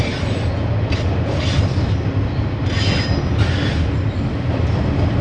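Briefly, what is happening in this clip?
KiwiRail freight train wagons rolling past on the rails, a steady rumble that carries on as the train moves away.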